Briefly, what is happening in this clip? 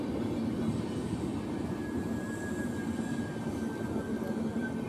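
Passenger train coaches rolling past, a steady rumble of wheels on the rails.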